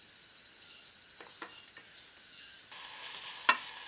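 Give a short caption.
Perilla leaves, chives and garlic stir-frying in a small stainless steel saucepan, with a cooking spoon clicking sharply against the pan several times.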